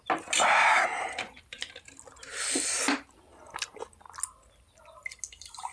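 Two loud breathy exhales by the eater, about a second and a half apart, followed by small wet clicks and squelches of fingers mixing biryani rice on a steel plate.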